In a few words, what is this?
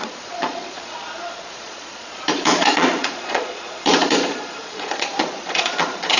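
hand tools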